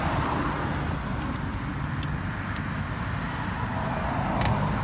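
Steady street traffic rumble from passing cars, with a few faint crinkles and clicks as a plastic bag is twisted closed by hand.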